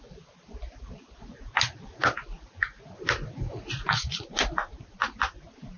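A quiet run of about nine light, sharp clicks and taps from handling the Zyxel NR2101 portable 5G router, starting about one and a half seconds in.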